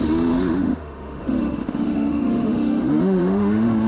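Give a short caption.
Dirt bike engine revving up and down over and over as the throttle is worked.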